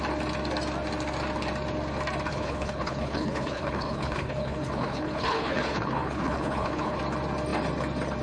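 A fishing boat's machinery runs with a steady drone and a few fixed tones, while short clanks and rattles come and go.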